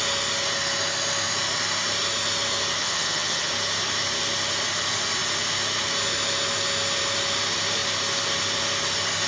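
Wagner Control Pro airless paint sprayer's electric motor and piston pump running steadily with a steady whine, drawing water on a test run of a unit that does not build pressure. It winds down with a falling whine at the very end as it is switched off.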